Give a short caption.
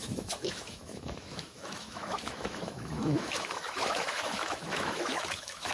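Irregular knocks, scrapes and splashes as an inflatable kayak and paddles are handled at a pebble shore while people climb out, with footsteps on the stones.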